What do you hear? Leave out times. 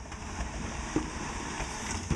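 Rear-loader garbage truck's diesel engine running at idle while its cart tippers lift and empty wheeled plastic carts into the hopper, with repeated knocks and clatter of the carts against the tipper and hopper.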